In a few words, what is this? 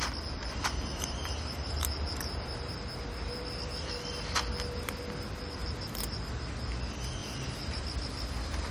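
cat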